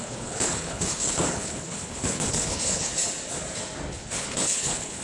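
Gloved punches landing on several heavy punching bags, an irregular run of thuds and slaps from different bags. The sharpest hit comes about half a second in, over steady background noise.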